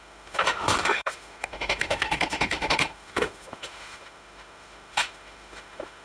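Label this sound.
metal parts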